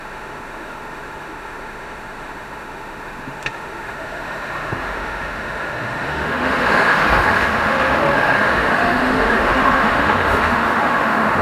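Car pulling away from a standstill, heard from inside: quiet at first, then engine and tyre noise build over a few seconds as the engine pitch rises, and hold steady once under way. A single sharp click sounds just before it moves off.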